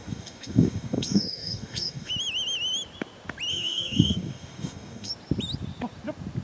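Whistled sheepdog commands: several high whistles, each a fast upward swoop into a warbling held note, with short sharp chirps between. Low muffled thumps on the microphone are the loudest moments, about half a second in and again past the middle.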